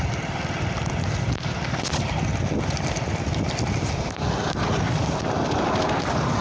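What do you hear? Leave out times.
Riding a small motorcycle.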